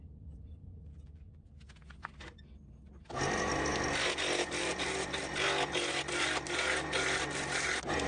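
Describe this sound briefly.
A gouge cutting a spinning cherry blank on a wood lathe, scraping and chattering as shavings fly off.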